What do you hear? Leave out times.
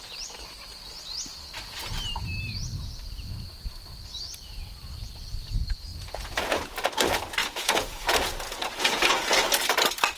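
A knife chopping and hacking on a bamboo deck.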